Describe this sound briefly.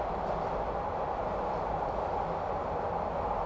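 SEPTA Broad Street Line subway car, a Kawasaki B-IV, running at speed through a tunnel, heard from inside the car: a steady, loud roar of wheels on rail over a low rumble, without letting up.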